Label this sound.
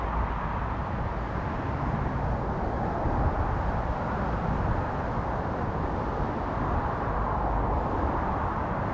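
surf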